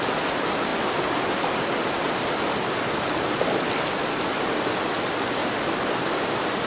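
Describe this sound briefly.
River water rushing steadily over rocks and riffles, a constant hiss.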